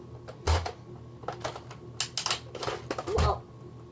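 Plastic clicks and clacks from a Nerf AccuStrike AlphaHawk bolt-action blaster being handled. There is a sharp clack about a second in, a run of smaller clicks, and another loud knock near the end.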